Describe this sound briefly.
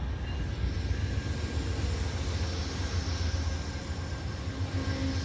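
Amtrak GE P42DC diesel locomotive rolling slowly past at close range as the train pulls into the station: a loud, steady deep engine rumble.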